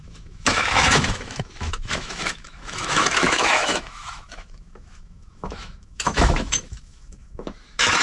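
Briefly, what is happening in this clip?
Shovel scraping and digging into loose rubble, gravel and broken concrete.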